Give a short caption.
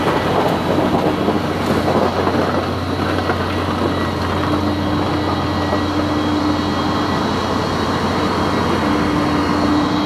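Engine sound of RC toy construction vehicles: a steady low hum with a higher tone that cuts in and out as the toy wheel loader drives.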